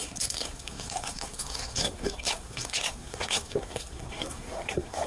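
Close-up crunching and chewing of crispy food, a quick irregular run of crackling bites.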